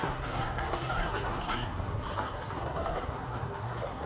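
Steady outdoor background noise, mostly a low rumble, with no distinct events.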